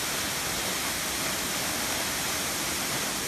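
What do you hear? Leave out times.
Steinsdalsfossen, a 50 m waterfall, falling onto rocks: a steady rushing hiss that holds at one level throughout.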